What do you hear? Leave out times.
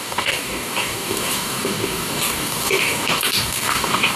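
Close-miked chewing of a soft, iced Cinnabon cinnamon roll.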